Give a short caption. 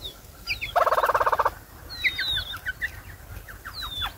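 Wild birds calling: many short, high chirps from small birds throughout.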